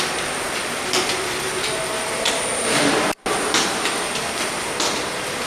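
Footsteps on a hard marble floor: sharp clicks about every second and a quarter over a steady hiss. The sound cuts out for an instant a little after halfway.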